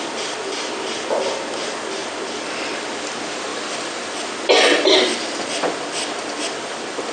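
A person coughing twice in quick succession about four and a half seconds in, over the faint steady hiss of a large lecture hall.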